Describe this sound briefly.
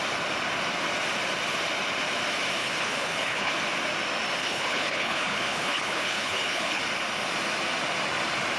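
Boeing 737-800's twin CFM56-7B jet engines running at low thrust as the airliner taxis, a steady rushing whine with no change in level.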